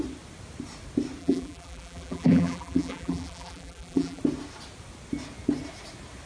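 Marker pen writing capital letters: a series of short scratchy strokes and taps of the tip on the writing surface, with one louder stroke about two and a half seconds in.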